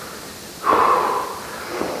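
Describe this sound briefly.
A man breathing hard from exertion.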